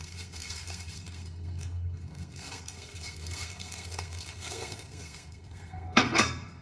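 Soft rustling of plastic wrapping and handling of a new stainless-steel pressure cooker and its lid, over a low steady hum. A couple of sharp metal clanks come about two-thirds of the way through, and another near the end.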